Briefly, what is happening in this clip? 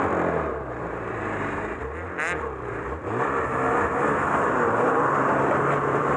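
Ski-Doo Summit XM snowmobile's two-stroke engine revving up and down under the rider, its pitch repeatedly rising and falling with the throttle.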